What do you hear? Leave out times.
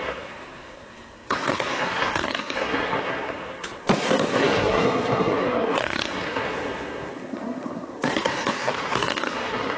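A Winda 'Ta-Dah!' 36-shot, 500-gram consumer fireworks cake firing shot after shot.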